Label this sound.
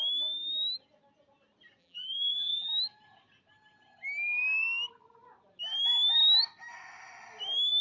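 magpie-robin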